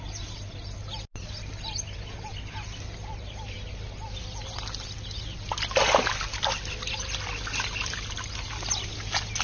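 Water trickling and dripping off a cast net as it is hauled in from a pond, with a louder splash of water pouring off the mesh about five and a half seconds in as the net comes out of the water.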